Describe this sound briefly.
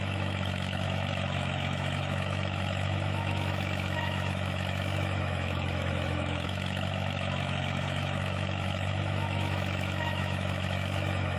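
Small engine running steadily with a low, even drone: the engine sound of a miniature walk-behind tractor model.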